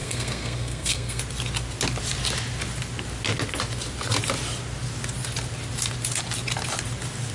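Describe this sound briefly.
Trading cards being handled: faint, scattered clicks and rustles as chrome baseball cards are slid and flipped against each other and a clear plastic card holder, over a steady low hum.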